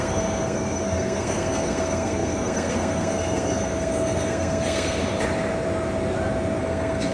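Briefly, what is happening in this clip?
Steady mechanical hum.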